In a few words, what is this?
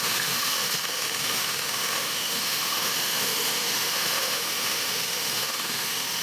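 jigsaw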